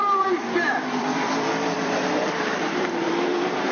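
Wingless sprint car engines running on the dirt track, a steady drone whose pitch wavers slowly. A voice is heard in the first second.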